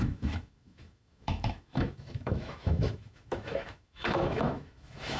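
A wooden crosscut sled base with waxed purpleheart runners handled and set down onto a table saw top: a series of wooden knocks and thuds, the two loudest a little past four seconds in. Near the end comes a steady rubbing hiss as the sled slides along the miter slots.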